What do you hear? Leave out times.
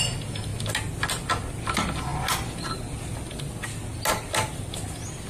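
Light metallic clicks and taps, about a dozen at uneven intervals, as the blade-clamp bolts on an electric planer's cutter drum are tightened by hand with a small tool.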